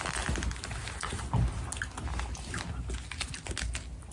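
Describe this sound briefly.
Mouth sounds of eating vanilla ice cream: bites into the ice cream and wet, sticky chewing, with many short lip and tongue clicks and smacks.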